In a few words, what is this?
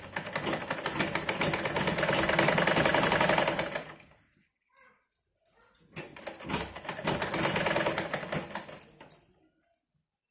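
sewing machine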